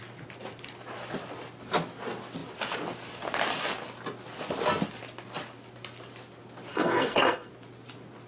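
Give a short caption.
Hand tools and metal objects being rummaged through and moved about while searching for a chisel.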